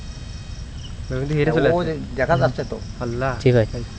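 Crickets chirping steadily in a night-time bamboo grove, with a man's voice speaking briefly over them from about one and a half seconds in.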